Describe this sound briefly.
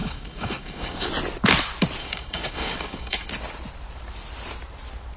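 Dry firewood being handled: a handful of sharp wooden cracks and knocks at uneven intervals.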